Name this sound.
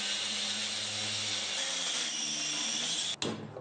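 angle grinder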